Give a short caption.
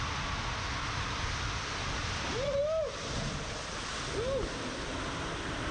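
Water rushing down an enclosed water-slide flume under a rider's inflatable tube: a loud, steady rush.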